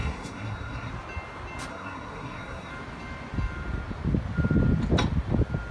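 Railroad crossing warning bell ringing faintly as the crossing signals activate for an approaching CSX freight train. A low rumble swells about four seconds in.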